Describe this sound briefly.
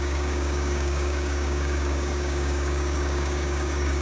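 John Deere 1025R compact tractor's three-cylinder diesel engine running steadily at an even speed, loud and close.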